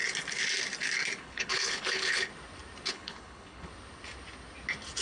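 Small metal jewellery findings clinking and rattling as they are sorted through by hand, with a rapid run of clicks at first and then a few single clicks.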